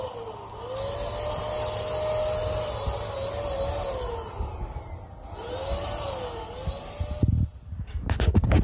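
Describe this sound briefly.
Electric paint sprayer running and spraying paint: a steady hiss over a motor tone that sags and climbs back in pitch again and again, with short breaks between passes.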